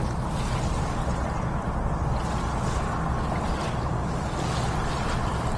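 Steady wind noise on the microphone with lake water lapping against a concrete pier, a constant uneven low rumble under irregular small splashes.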